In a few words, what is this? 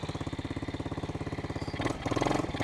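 engine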